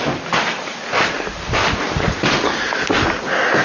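Footsteps over loose rocks: irregular scuffs and clicks of stones shifting underfoot.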